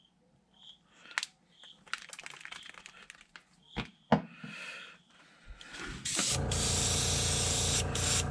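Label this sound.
airbrush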